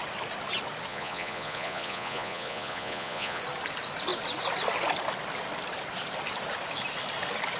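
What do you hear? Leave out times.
Steady trickling and running water at a small cement garden pond, with short high chirping trills now and then.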